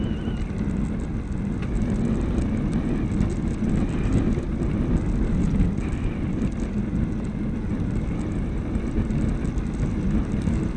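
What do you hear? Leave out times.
Steady rumble of wind buffeting the microphone and tyres rolling on wet tarmac, heard from a camera mounted on a moving bike.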